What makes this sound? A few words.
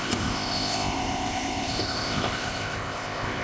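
vacuum mop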